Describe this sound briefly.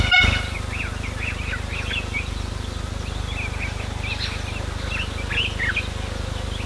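A bird's loud cackling call.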